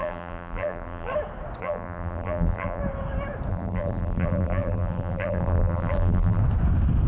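Beagles baying on a rabbit's trail: a run of short yelping calls about two a second, then long drawn-out bawls. A low rumbling noise grows loud near the end.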